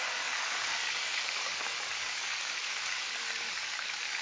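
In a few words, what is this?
frying oil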